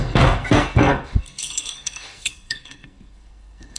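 Metal suspension parts and hand tools being handled on a wooden table: several heavy knocks in the first second and a half, then lighter metallic clinks with a brief ringing, then a few small clicks.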